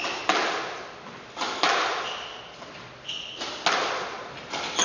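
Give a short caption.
Squash rally.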